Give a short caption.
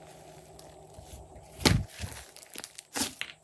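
Hands squeezing, folding and stretching a large mass of pink and mint slime, giving irregular sharp pops, crackles and tearing sounds.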